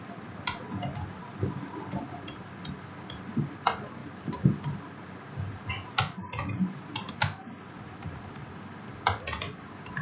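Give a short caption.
Typing on a computer keyboard: irregular key clicks in short runs with pauses between, a few keystrokes louder than the rest.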